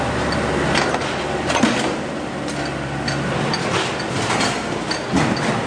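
Sheet-metal press machinery running with a steady low hum that drops about one and a half seconds in, and a faint high tick repeating about twice a second. Several sharp metal clanks come as stainless-steel sink bowls are handled at the press.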